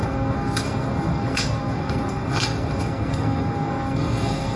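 Steady low hum of a commercial kitchen's extraction and lit gas burner, with a faint steady tone in it. A few faint light clicks sound over it.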